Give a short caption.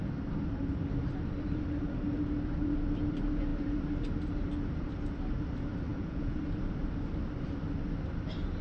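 Steady low rumble inside the cabin of a Boeing 787-10 taxiing after landing, with the engines at idle and a constant drone.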